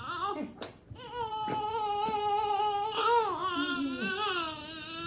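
Newborn baby crying: a short cry, a brief catch for breath about a second in, then one long cry that wavers in pitch.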